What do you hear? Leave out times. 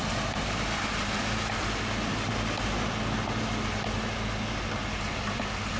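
A steady low engine-like hum, with scattered faint clicks.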